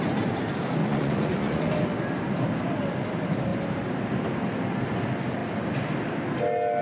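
Small kiddie ride train running around its track, a steady rolling noise. About seven seconds in, the ride's train whistle sounds, a chord of steady tones in short repeated toots.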